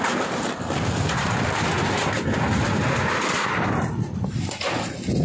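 Typhoon storm noise: wind and rain rushing loudly and steadily, buffeting the phone's microphone. About five seconds in it turns to a lower rumble.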